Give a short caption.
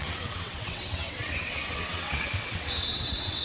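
Basketball bouncing and sneakers on a hardwood gym floor, with voices echoing in the hall.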